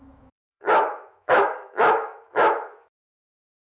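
A dog barking four times in quick succession, about half a second between barks.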